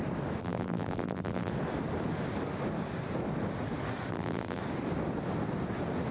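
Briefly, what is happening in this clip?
Wind buffeting the microphone over water rushing past the hull of a small sailing sportsboat going fast through choppy water: a loud, steady rush of noise.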